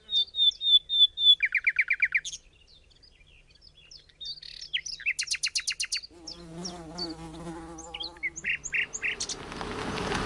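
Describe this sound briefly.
Several birds chirping and trilling in short, separate phrases.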